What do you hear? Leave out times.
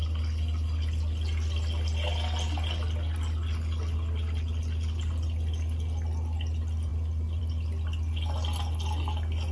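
Engine coolant being poured from a plastic jug into a radiator filler neck, the liquid running and dripping into the neck, over a steady low hum.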